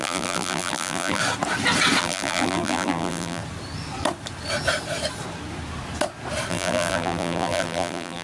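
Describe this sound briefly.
A meat cleaver sawing back and forth through stingray on a wooden chopping block, making a rapid rasping of many quick strokes.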